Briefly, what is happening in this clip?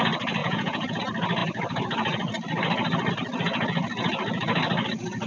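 Drum-type paddy thresher running steadily, a continuous hum with dense rattling as sheaves of rice are held against the spinning drum and the grain is beaten off.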